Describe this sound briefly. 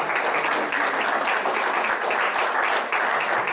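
Audience applauding, breaking out all at once and holding steady with a dense patter of many hands clapping.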